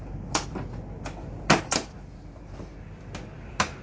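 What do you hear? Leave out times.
Palms slapping and pressing a Honda PCX 125's plastic front cowl panel to seat it on its clips. The result is an irregular string of sharp plastic knocks and snaps.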